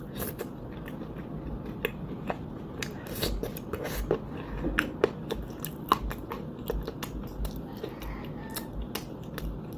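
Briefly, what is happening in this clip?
Close-miked biting and chewing of dry white edible clay: scattered crisp crunches and clicks, with a few louder bites standing out.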